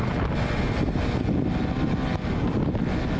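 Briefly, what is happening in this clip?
Honda CRF450RL single-cylinder four-stroke engine running hard at speed, under heavy wind noise on the microphone.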